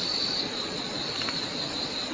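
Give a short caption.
Crickets trilling in a steady, high-pitched continuous drone.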